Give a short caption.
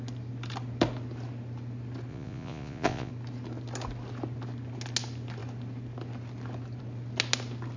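Homemade slime being kneaded and squeezed by hand, giving irregular sharp clicks and little pops, a few of them louder, over a steady low hum.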